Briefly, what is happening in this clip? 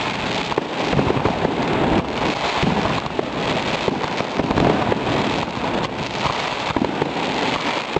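Fireworks display: a continuous mix of crackling and bangs from bursting shells.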